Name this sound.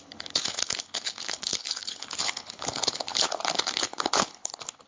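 foil wrapper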